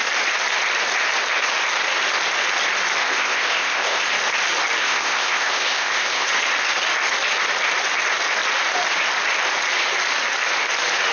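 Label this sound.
applause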